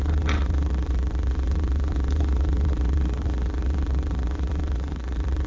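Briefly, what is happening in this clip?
Steady low hum of background noise.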